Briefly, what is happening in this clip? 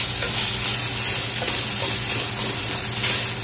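Minced pork and garlic sizzling steadily in a hot pan as they are stir-fried until the pork is cooked through, with occasional scrapes and taps of the stirring utensil against the pan.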